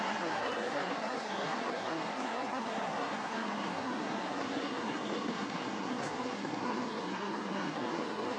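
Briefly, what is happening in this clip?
Steady city street noise of traffic passing on a multi-lane road.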